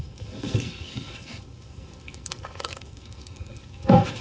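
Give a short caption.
Thick, wet Comet-and-Pine-Sol cleanser paste being stirred and pressed through a metal mesh strainer: intermittent soft squishing and scraping. Two sharp knocks stand out.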